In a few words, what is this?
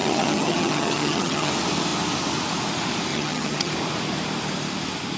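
ambient noise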